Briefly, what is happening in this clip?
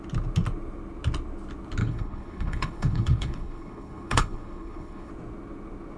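Typing on a computer keyboard.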